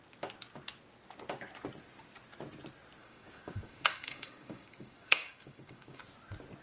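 Scattered light clicks and taps of a clear plastic case being handled and pried open to take out a replacement drive, with two sharper snaps about three and a half and five seconds in.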